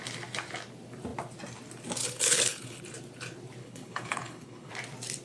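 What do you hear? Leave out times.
Crinkling and rustling of dried sage sprigs being handled and pushed into the cavities of raw whole chickens, in scattered short bursts with small clicks.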